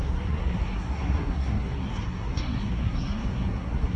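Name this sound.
bird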